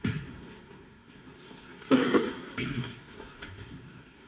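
A person coughs about two seconds in, a short loud cough followed by a smaller one. Faint rubbing of a cloth wiping a chalk blackboard comes near the end.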